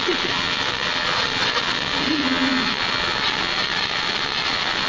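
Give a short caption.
Vacuum cleaner running steadily, a rushing of air with a constant whine, as its hose brush attachment is drawn over a dog's coat.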